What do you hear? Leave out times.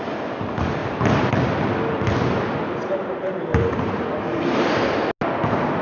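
Basketballs bouncing on a wooden gym floor, repeated irregular thuds that echo around a large sports hall, with players' voices in the hall.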